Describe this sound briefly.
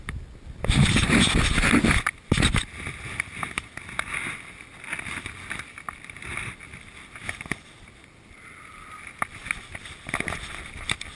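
Giant Trance 1 mountain bike ridden over a dirt forest trail, heard through a GoPro's waterproof housing: steady tyre and rolling noise that builds as the bike picks up speed, with sharp knocks and rattles from the bike over bumps.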